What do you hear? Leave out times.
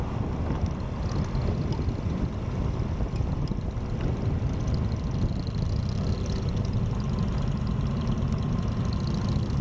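Motorcycle engine heard from the rider's helmet camera, with heavy wind noise over it at speed.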